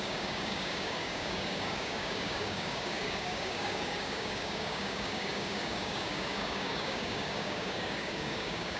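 Steady hubbub of a crowded public place, many people talking at once with no single voice standing out.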